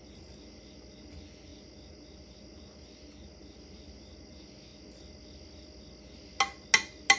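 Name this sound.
crock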